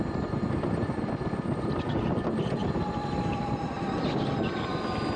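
Electric go-kart driven at speed, heard onboard: the electric motor's whine as several steady tones that shift slightly in pitch with speed, over a loud low rumble.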